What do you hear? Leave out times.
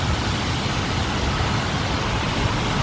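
Steady heavy rain, an even hiss, mixed with traffic on wet roads.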